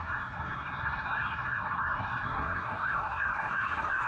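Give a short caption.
Emergency vehicle sirens.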